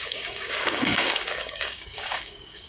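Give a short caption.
Footsteps and rustling as people push through forest undergrowth and leaf litter.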